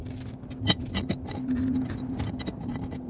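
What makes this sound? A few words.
angle grinder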